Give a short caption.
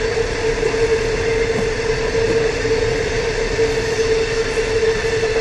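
Long ore train's hopper wagons rolling past on the rails: a steady rumble and rattle of wheels with a constant whine riding over it.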